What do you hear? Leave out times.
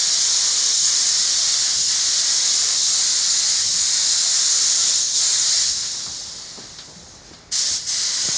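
Paint spray gun spraying: a few short bursts.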